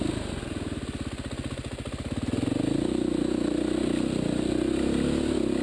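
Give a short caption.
Dirt bike engine close to the microphone.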